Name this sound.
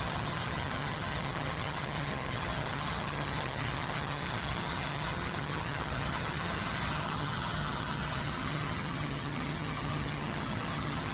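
engine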